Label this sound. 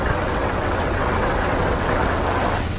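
bus engine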